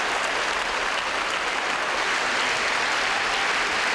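Concert audience applauding steadily, a dense even clatter of many hands clapping.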